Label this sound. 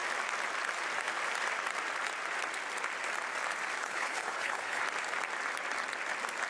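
applause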